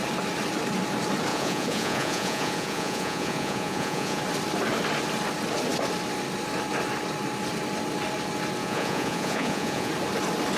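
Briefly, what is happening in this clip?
Long-reach demolition excavator running steadily under load, with a steady whine through it, while its jaw attachment breaks reinforced concrete: several sharp cracks and crashes of breaking and falling concrete.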